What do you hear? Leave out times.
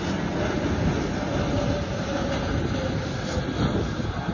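Airbus A321neo jet airliner on final approach, its turbofan engines a steady rumble that slowly grows louder as it comes nearer.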